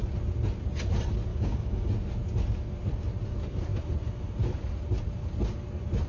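Jet airliner's engines at takeoff thrust during its takeoff roll, heard across the airfield as a steady low rumble.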